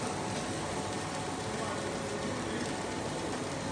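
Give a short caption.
Snack-food extruder running steadily on a processing line.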